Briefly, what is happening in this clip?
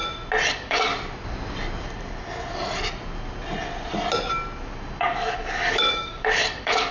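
Diced avocado being added to a ceramic salad bowl: soft rasping and scattered light clicks.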